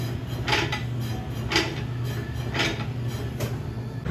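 Electric rotary-blade meat slicer running with a steady motor hum, cutting meat with a short sharp stroke about once a second, four times.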